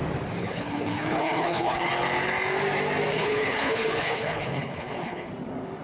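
Race car engine accelerating hard, its pitch climbing steadily for a few seconds, then easing off and getting quieter near the end.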